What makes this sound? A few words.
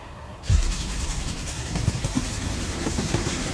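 train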